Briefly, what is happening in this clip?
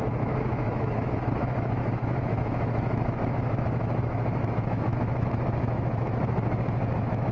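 Diesel locomotive engine running with a steady low drone, slowly growing louder as the locomotive pulling a cement freight train draws near.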